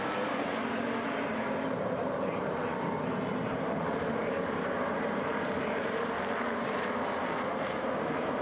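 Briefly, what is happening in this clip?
A pack of WISSOTA street stock race cars running their V8 engines at racing speed around a dirt oval track, a loud, continuous blend of engines.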